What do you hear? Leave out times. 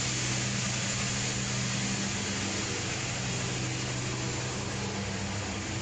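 Steady, fairly loud hum of a passenger train's onboard machinery heard in the corridor between carriages: a low engine-like drone with two steady low tones over an even hiss.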